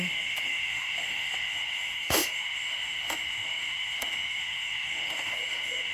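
Dense chorus of small frogs calling after rain, a steady high-pitched din, with a fast pulsing higher up. A single sharp click about two and a half seconds in.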